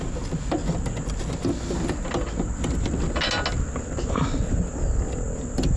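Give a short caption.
Hands working fibre patch cords and connectors inside a plastic cable distribution box: scattered small plastic clicks and rustles.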